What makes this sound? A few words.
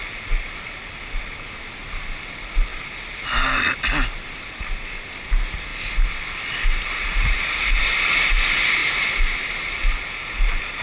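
footsteps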